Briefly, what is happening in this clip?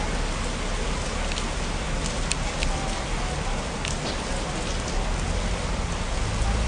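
Heavy rain falling on a flooded street, a steady hiss with a few scattered sharp taps of drops close by.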